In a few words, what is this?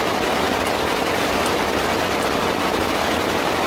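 rain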